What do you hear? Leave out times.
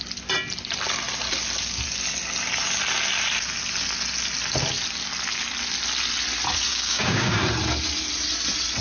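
Hot butter and beef tallow sizzling steadily in a cast iron skillet around a pompano, fresh out of the oven, with clicks and scrapes of the pan and utensil as the fish is flipped.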